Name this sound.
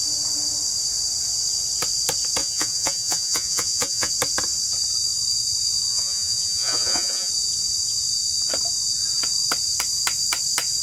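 insects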